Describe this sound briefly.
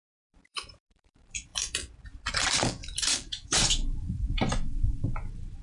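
Trading cards being handled.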